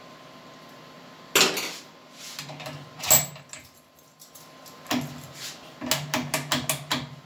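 Metal tools clinking and tapping against the milling spindle's collet holder as a small cutter is fitted: a sharp clank about a second in, a ringing metallic ping about three seconds in, then a quick run of about eight clicks near the end.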